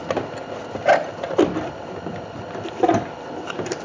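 Honda EP3 electric power steering rack being pulled apart by hand, its metal shaft and housing knocking and clicking several times as they are slid and shifted, the loudest knocks about a second in and about three seconds in.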